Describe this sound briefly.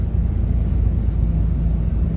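Volvo B9TL double-decker bus's six-cylinder diesel engine running steadily under way, heard from the upper deck over road and traffic noise.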